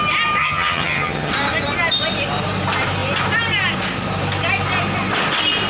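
Diesel engine of a JCB backhoe loader running steadily under load as it works its bucket against a masonry wall, with a few knocks and people's voices in the background.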